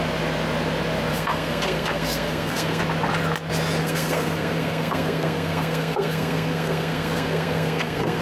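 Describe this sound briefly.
Light clicks and knocks of a metal rod, bearing and rigid coupling being handled and fitted, over a steady low hum.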